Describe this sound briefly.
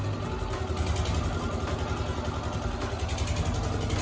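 Small engine-driven water pump running steadily, pumping water down the drill pipe of a hand-turned borewell rig.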